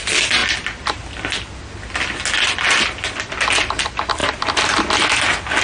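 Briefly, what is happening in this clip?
Cardboard doll box and its plastic packaging being handled and opened, with rustling, crinkling and many small crackling clicks.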